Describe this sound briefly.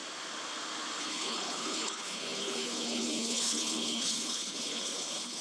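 Noise of motor vehicles passing, swelling and fading.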